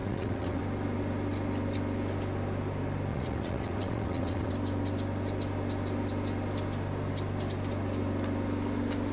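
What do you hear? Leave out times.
Grooming shears snipping through a dog's hair in quick runs of crisp clicks, over a steady low machine hum.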